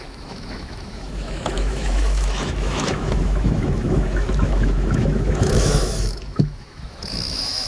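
Wind buffeting the microphone with water rushing along a Laser sailing dinghy's hull, swelling for several seconds in the middle, and one sharp knock about six and a half seconds in.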